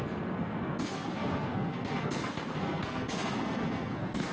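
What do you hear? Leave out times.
Aerial fireworks display.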